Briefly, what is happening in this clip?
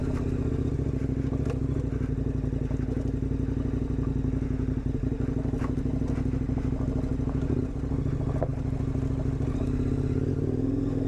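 KTM 1090 Adventure R's V-twin engine running at a steady, even pitch while the bike is ridden, with slight rises and falls in revs. A few light knocks and rattles come through it.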